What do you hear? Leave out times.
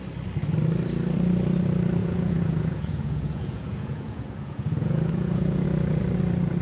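Motorcycle taxi under way, its small engine running with road noise.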